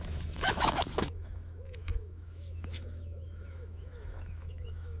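Wind buffeting the microphone as a steady low rumble, loudest in a gust over the first second or so. After it come a faint squeak repeating about three times a second and small bird chirps.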